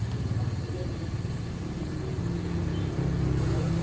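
Battered fritters sizzling in a wok of hot oil over a gas burner, under a steady low engine rumble that grows a little louder past halfway.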